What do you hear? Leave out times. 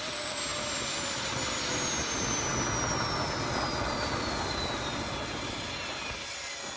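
Homemade turbojet engine running on its own: a loud, steady roar with a high turbine whine.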